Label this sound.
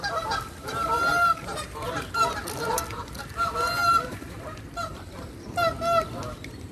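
goose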